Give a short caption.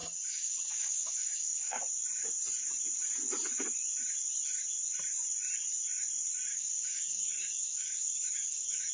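Steady, high-pitched drone of forest insects.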